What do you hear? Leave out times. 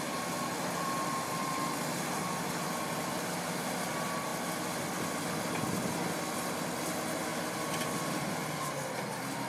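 Shantui SD16 crawler bulldozer's diesel engine running steadily as the machine works.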